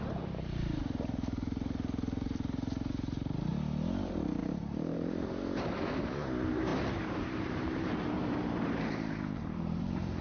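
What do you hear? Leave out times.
Yamaha YZ250F four-stroke dirt bike engine revving up and down over and over as it is ridden hard along a dirt trail, its pitch climbing and dropping through the gears. Knocks and clatter from the rough ground are mixed in.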